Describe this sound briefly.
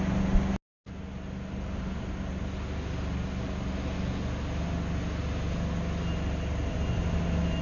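Steady mechanical hum holding several fixed pitches, the strongest one low.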